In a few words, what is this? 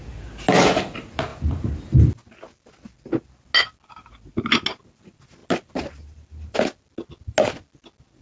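spoon and bowl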